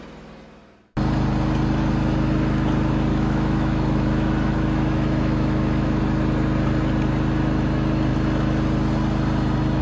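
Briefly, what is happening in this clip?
John Deere LX188 lawn tractor running steadily under its 17 hp Kawasaki engine, with a steady whine from its Tuff Torq hydrostatic transmission, the sign of air still caught in the transmission after the oil change.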